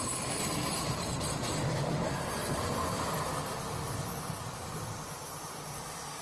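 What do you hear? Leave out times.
Stockholm Tvärbanan (line 30) light-rail tram running along the platform.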